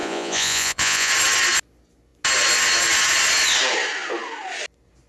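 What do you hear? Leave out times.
A small high-speed motor whirring steadily with a high whine.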